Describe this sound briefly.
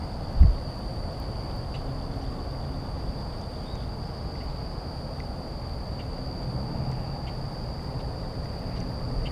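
Insects droning steadily on one high note over a low rumble.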